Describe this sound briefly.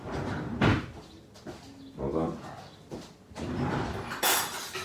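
Kitchen handling clatter: three sharp knocks of containers or utensils being picked up and set down.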